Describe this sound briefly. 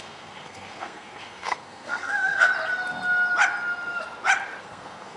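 Two German Shepherd puppies play-fighting.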